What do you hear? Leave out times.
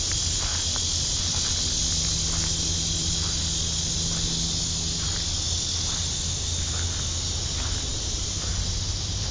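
Steady high-pitched insect chorus buzzing without a break.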